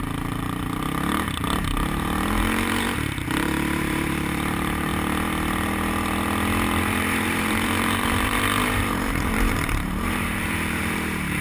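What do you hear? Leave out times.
Engine of an off-road vehicle running under throttle, its pitch rising and stepping as it accelerates and shifts gears.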